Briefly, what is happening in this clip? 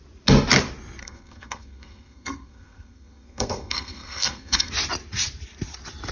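Plastic kit parts cut from the sprue with a hobby knife: a series of sharp clicks as the blade snaps through the plastic gates.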